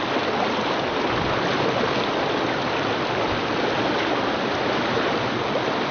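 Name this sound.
stream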